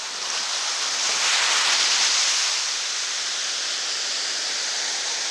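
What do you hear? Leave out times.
Ocean surf washing onto a sandy beach.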